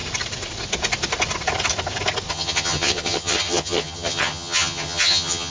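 Irregular clicks, taps and rattles of cables and plastic connectors being handled and pulled free from an inverter's wiring board. The clicks come thickest in the middle, with the sharpest one near the end.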